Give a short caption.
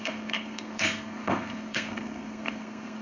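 Light, scattered clicks and taps of a Redmi Note 9's back cover being set on and pressed into place around the phone's edges.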